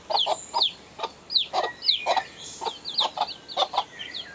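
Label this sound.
chicken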